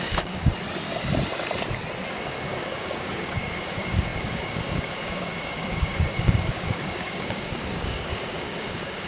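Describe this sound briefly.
Cordless drill spinning a mixing rod through epoxy resin in a plastic tub.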